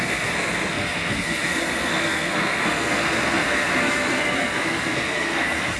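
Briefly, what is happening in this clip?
Steady rumble of jet engine noise across an airfield as a Singapore Airlines Airbus A380 rolls for takeoff.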